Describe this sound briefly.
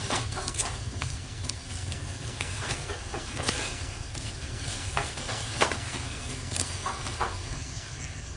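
Irregular crisp snaps and rustles of pumpkin vine shoots being broken off and gathered by hand among the leaves, over a steady low rumble.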